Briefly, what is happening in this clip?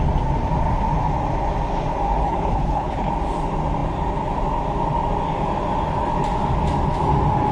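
Interior sound of a C151B MRT electric train accelerating.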